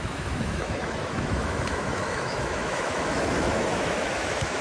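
Surf breaking and washing up a sandy beach, swelling to a peak a little past halfway and easing off near the end, with wind buffeting the microphone.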